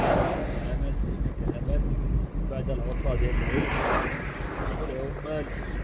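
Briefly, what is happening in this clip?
Wind buffeting the microphone and road rumble from a moving vehicle with its window open.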